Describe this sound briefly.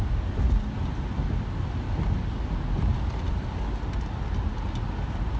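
Steady road noise inside a moving car: a low rumble of engine and tyres on wet pavement, with a faint hiss above it.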